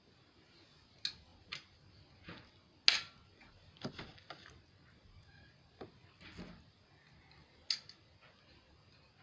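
Handling noise: a dozen or so scattered sharp clicks and knocks at close range, irregularly spaced, the loudest about two and a half seconds in, as a Red Ryder BB gun and the recording phone are handled.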